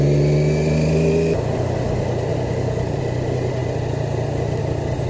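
Triumph Daytona sport motorcycle engine running at steady revs while riding, its pitch creeping up slightly. About a second in, the revs drop to a lower, rougher note that runs on under road and wind noise.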